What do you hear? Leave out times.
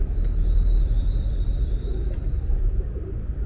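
Pigeons cooing over a steady low rumble of city traffic.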